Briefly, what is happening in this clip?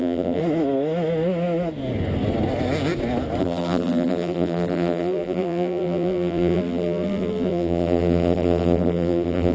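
KTM 125 SX single-cylinder two-stroke engine heard up close from onboard the bike, revving hard again and again.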